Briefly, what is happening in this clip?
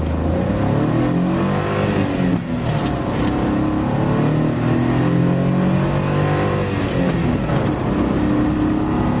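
Car engine and road noise heard inside the cabin.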